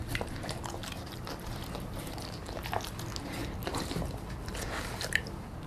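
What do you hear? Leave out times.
A German Shepherd biting and chewing a slice of pizza, with irregular crunches and clicks of teeth on the crust throughout. A faint steady hum runs underneath.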